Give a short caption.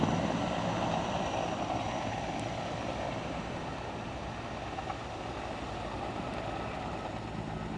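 Erickson S-64 Air-Crane heavy-lift helicopter running, with the chop of its rotor blades and a high turbine whine, as it lifts off and hovers.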